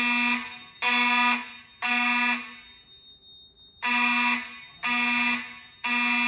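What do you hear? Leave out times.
FCI mechanical fire alarm horns buzzing in the temporal-3 evacuation code.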